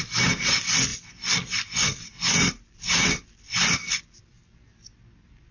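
Hand wire brush scrubbing deep rust off a rifle barrel in quick back-and-forth strokes, about ten of them over four seconds, then stopping.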